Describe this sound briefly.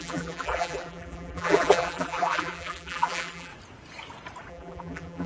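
Canoe paddling: a paddle dipping and water splashing and dripping in a few irregular strokes.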